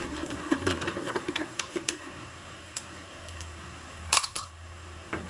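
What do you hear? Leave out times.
Screws being backed out of a radio's back panel with a hand screwdriver: scraping turns and sharp metal clicks and clinks, coming in two busier bursts.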